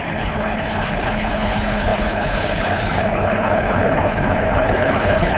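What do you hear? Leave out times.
Class 60 diesel-electric locomotive, with its eight-cylinder Mirrlees diesel engine, hauling a train of tank wagons past at low speed.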